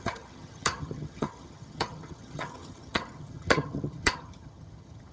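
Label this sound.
air filter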